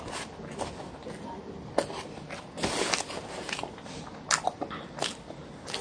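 Paper food wrapper crinkling as a tortilla-wrapped item is handled and unwrapped: scattered sharp crinkles, with a longer rustle about two and a half seconds in.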